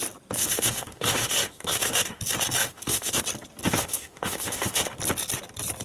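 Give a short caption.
Pestle grinding and crushing fresh chilies in a shallow cobek mortar.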